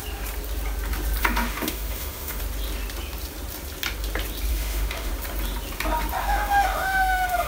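Scattered clicks and scratches of rats moving over the tiled floor and glass jars, over a steady low hum. About five and a half seconds in comes one drawn-out animal call, slightly falling in pitch, lasting about a second and a half.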